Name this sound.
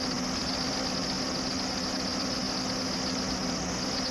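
backhoe loader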